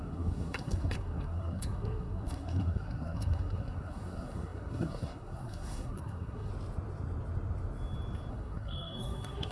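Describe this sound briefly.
Renault Kangoo's engine and road noise heard from inside the cabin while driving slowly, with frequent light rattling clicks.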